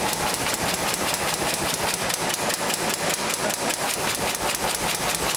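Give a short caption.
High-speed side sealing bag-making machine running: a rapid, steady clatter from its repeating seal-and-cut cycle as plastic bags are fed out onto the conveyor.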